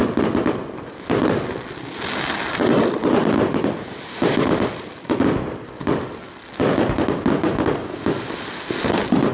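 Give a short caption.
Aerial fireworks display going off in a dense barrage.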